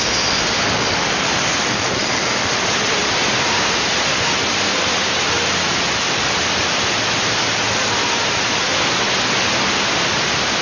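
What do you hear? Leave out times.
Atlas Copco GX7 rotary screw air compressor running loaded: a loud, steady rushing whir.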